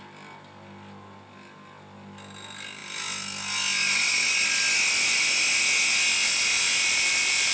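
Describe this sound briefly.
Bench grinder running with a steady motor hum.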